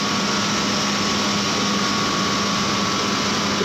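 Steady machine noise of a running hydroelectric turbine-generator unit: a constant low hum and a higher steady whine over a broad rush.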